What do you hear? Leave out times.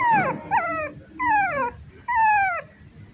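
Shih Tzu puppy whimpering.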